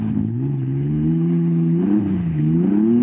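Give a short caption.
Ford Explorer engine running steadily.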